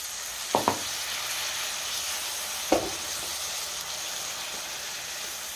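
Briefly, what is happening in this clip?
Diced potatoes and bitter gourd sizzling in oil in a kadai while a silicone spatula stirs them, scraping and knocking against the pan now and then.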